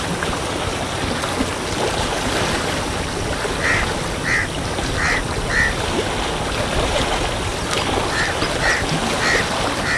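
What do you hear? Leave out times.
Steady lake water lapping and wind, with birds calling over it.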